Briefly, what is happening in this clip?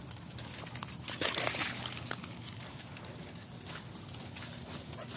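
Footsteps swishing and scuffing through wet grass.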